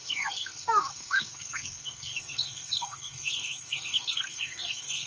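A flock of Muscovy ducks with their ducklings: many short, high peeps and chirps, overlapping and scattered, over a steady high hiss.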